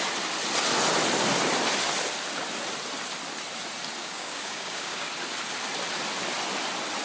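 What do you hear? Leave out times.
Sea surf breaking on a sandy shore: a steady wash of noise that swells and eases several times as waves come in.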